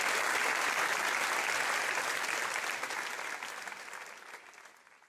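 A congregation clapping: dense applause that fades away to silence over the last few seconds.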